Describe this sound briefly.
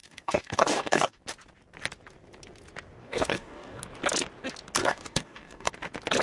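Computer hardware being handled and taken apart by hand: irregular clicks and knocks of parts and a screwdriver, with stretches of scraping and rustling.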